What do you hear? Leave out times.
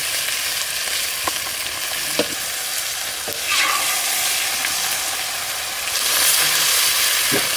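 Onions, curry leaves, dried red chillies and ginger-garlic paste sizzling in hot oil in a kadai, stirred with a ladle that scrapes the pan now and then.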